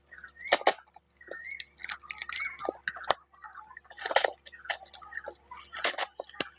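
Close-miked mouth sounds of a person eating fish head curry with rice by hand: wet chewing and lip smacks, with sharp smacking clicks at intervals, the loudest about half a second in, midway and near the end.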